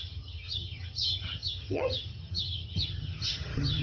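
Small birds chirping over and over: short high chirps, two or three a second, with one lower rising-and-falling call about two seconds in. Soft low thumps underneath.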